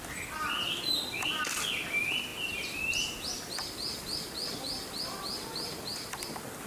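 Small birds chirping, then a run of about a dozen quick, evenly spaced high notes over about three and a half seconds, with a few sharp clicks.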